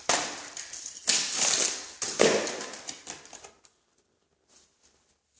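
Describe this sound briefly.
Yellow padded paper mailer envelope being handled and torn open: dense crinkling and crackling of paper, with sharp tearing strokes.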